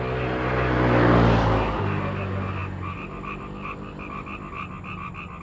椰油村, Koto island - Frogs and Traffic Sound
Frogs sound, Traffic Sound
Zoom H2n MS +XY
Lanyu Township, Taitung County, Taiwan, 30 October 2014, 07:56